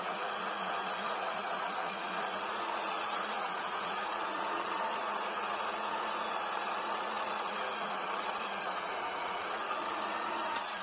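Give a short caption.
Parkside PDM 600 wood lathe's motor running steadily while sandpaper is held against the spinning wooden spindle.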